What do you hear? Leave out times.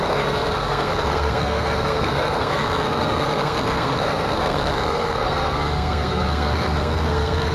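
Electric motors and propellers of a multirotor drone running steadily, heard close up from its onboard camera: a constant hum whose pitch wavers slightly as the drone holds and adjusts its flight.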